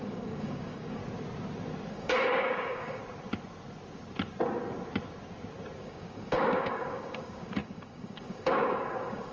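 Three heavy strikes, each ringing out and dying away over about a second, the first about two seconds in and the last two about two seconds apart, with lighter clicks and taps between them.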